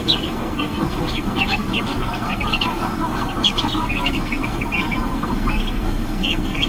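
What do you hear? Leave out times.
Newly hatched ducklings peeping in an incubator's hatching tray, many short, high cheeps throughout, over the steady hum of the running incubator.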